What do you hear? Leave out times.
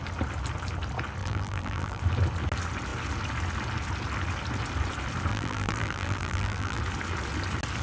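Pot of basmati rice boiling hard in oily, salted water, a steady bubbling and crackling as the water cooks down into the rice, over a low steady hum.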